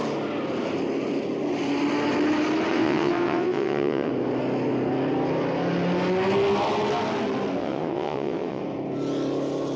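1962 Formula One racing car engines running hard at speed, their pitch rising and falling with the revs.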